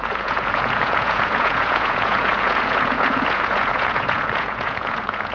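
Large crowd applauding, rising at once and holding steady, then thinning out near the end.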